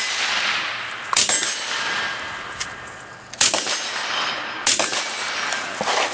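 Three rifle shots from an AR-15-style carbine, spaced about two and a quarter seconds and then a second and a quarter apart, each followed by a ringing tail. A few weaker knocks come near the end.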